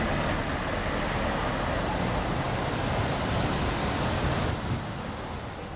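Steady roar of city street traffic that starts abruptly and fades out near the end.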